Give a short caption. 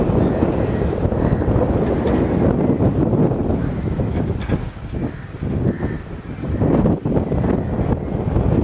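Wind buffeting an outdoor camera microphone.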